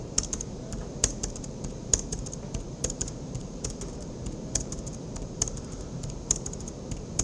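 Computer keyboard being typed on: short, sharp key clicks at an irregular pace, a few a second, as commands are typed and Enter is pressed.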